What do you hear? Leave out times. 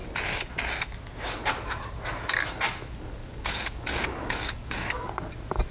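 Aerosol can of satin spray paint used on a hanging axe head.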